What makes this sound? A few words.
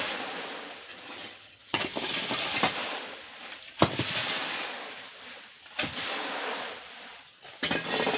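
rake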